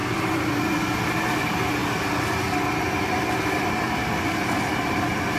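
Steady mechanical hum of a silo unloader and feed conveyor running, with a few steady tones over it, as corn silage comes down the silo chute.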